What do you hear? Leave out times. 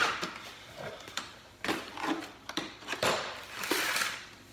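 Rustling and a string of knocks and clicks from things being handled close to the microphone.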